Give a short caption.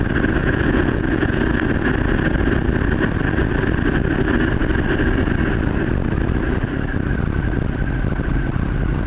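Motorcycle running steadily on a wet road, with wind and road noise: a steady high whine over a low rumble.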